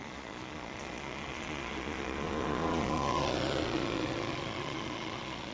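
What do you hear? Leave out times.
A motor vehicle passing unseen.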